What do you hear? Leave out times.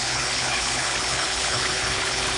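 Electric angle grinder starting up and grinding a 1/4-inch steel plate clean, its motor pitch dipping as the disc is pressed into the steel.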